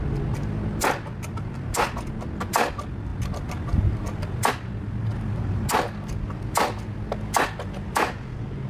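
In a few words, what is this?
knocking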